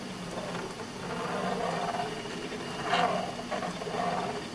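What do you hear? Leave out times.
Motors of a homemade direct-drive drawing arm running as it steers a pen across paper: a steady hum that swells and fades in short spurts with the arm's movements.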